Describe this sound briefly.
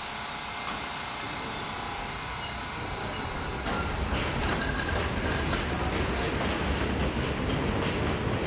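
New York City subway train running on an elevated steel line, its wheels clattering over the rail joints.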